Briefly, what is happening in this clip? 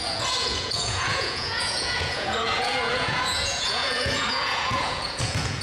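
Basketball game sounds echoing in a gymnasium.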